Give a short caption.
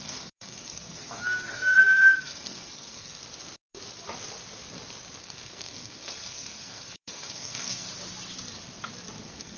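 Sauce-glazed chicken on skewers sizzling over a charcoal grill: a steady high hiss with small crackles.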